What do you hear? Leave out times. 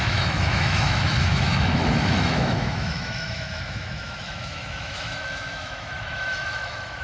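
Business jet's engines passing on the runway.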